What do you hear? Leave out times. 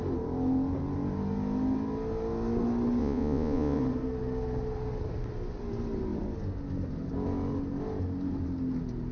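Subaru BRZ's flat-four engine heard from inside the cabin, driven hard, its pitch repeatedly climbing under acceleration and dropping off through gear changes and braking.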